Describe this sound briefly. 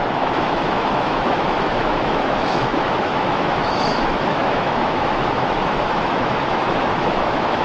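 Small freestone mountain stream running steadily, an even wash of flowing water.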